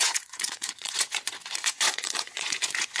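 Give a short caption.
Foil wrapper of a Pokémon Cosmic Eclipse booster pack crinkling and crackling in the hands as it is torn open and the cards are slid out.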